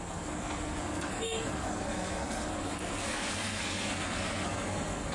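Scania R580 truck's V8 diesel engine running with a steady low rumble. A short squeak comes about a second in, and a soft hiss swells and fades a little past halfway.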